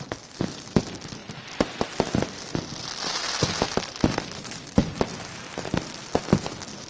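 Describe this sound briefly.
Fireworks going off: an irregular stream of sharp bangs and pops, with stretches of crackling hiss.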